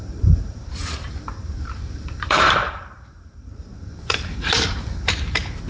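Ramset powder-actuated nailer fires once with a sharp, loud crack about two and a half seconds in, shooting a nail through a 2x4 into the brick column's mortar. A few lighter clicks and knocks follow.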